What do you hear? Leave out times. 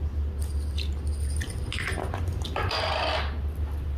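Small plastic pots of glitter and sprinkles being handled: sharp clicks as lids are snapped and pried open, and several short rattling hisses as sprinkles are shaken out onto slime.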